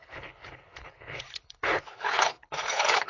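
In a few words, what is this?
hand tools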